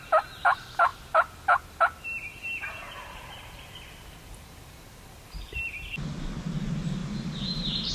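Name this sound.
turkey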